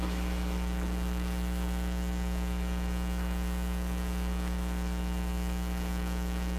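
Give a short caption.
Steady electrical mains hum with a stack of overtones, unchanging throughout.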